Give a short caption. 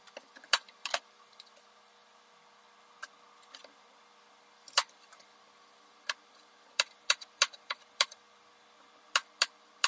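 Chef's knife chopping bell peppers on a plastic cutting board: sharp, irregularly spaced knocks of the blade striking the board, some in quick runs of two or three, over a faint steady hum.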